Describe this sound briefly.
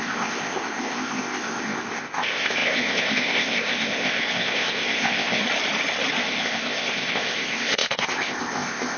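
Shallow stream of water flowing over rocks, a steady rushing trickle whose tone shifts abruptly several times.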